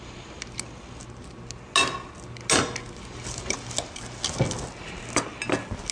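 Metal kitchen tongs and a plate clinking against a stainless steel saucepan as chicken tenderloins are moved into the pan. There are two sharp clinks about two seconds in and just under a second apart, then a few lighter clicks near the end.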